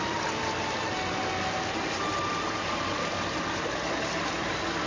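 Automatic food washing machine running: water churning and splashing in its stainless steel tank over a steady machine drone.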